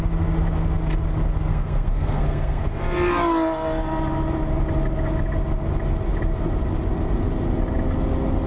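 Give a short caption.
Porsche 930 Turbo's turbocharged air-cooled flat-six engine running under load, heard from inside the cabin. Its note holds steady, sagging slowly.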